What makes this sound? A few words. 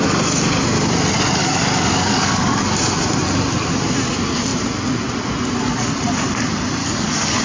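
ambient noise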